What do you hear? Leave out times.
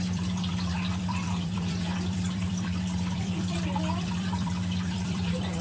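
Steady low hum under a constant hiss of background noise.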